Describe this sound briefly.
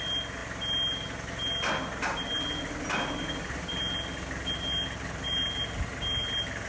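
Komatsu 3-ton forklift reversing while carrying a granite boulder: its reversing alarm beeps in a steady series at one high pitch over the low hum of its engine, which swells now and then. A few sharp knocks break through here and there.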